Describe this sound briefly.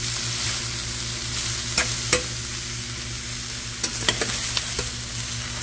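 Chopped cabbage, broccoli, carrots and onion sizzling in a hot metal pan as they are stir-fried with a slotted metal spatula, which scrapes and clicks against the pan now and then.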